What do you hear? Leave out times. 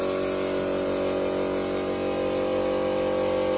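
Compressed-air spray gun hissing as it sprays a coat of finish, over the steady hum of the air compressor. The hiss swells in a couple of stretches as the trigger is pulled harder.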